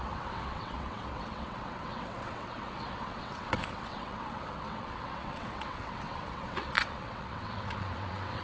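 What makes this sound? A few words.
handling noise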